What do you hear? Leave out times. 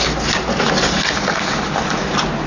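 Cardboard box and paper being handled: flaps and tabs pulled open, paper manuals and leaflets rustled and shuffled, with scattered taps and clicks.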